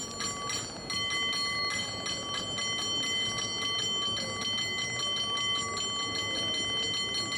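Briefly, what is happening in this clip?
San Francisco cable car bell rung in a fast, continuous rhythmic pattern: a contest-style bell-ringing performance. Rapid strokes keep its ringing tones sounding without a break.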